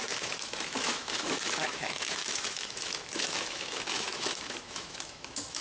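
Orange plastic shipping bag crinkling and rustling steadily as hands rummage inside it, with many small sharp crackles.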